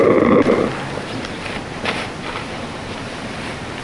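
A brief voice-like call, about half a second long, right at the start, then faint, scattered rustling of hay being forked onto a haystack with wooden pitchforks.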